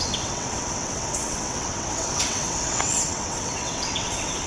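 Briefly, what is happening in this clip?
Steady high-pitched drone of an insect chorus in the woods, with scattered short rising chirps, likely from birds, coming and going over it.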